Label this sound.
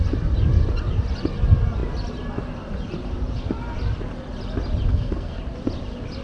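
footsteps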